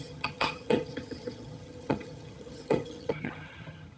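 Wooden rolling pin knocking and rolling on a hard countertop as it presses a softened wax taper candle flat: four sharp knocks with a few lighter clicks, then a short rustle of handling near the end.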